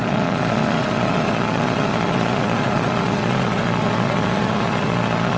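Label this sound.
generator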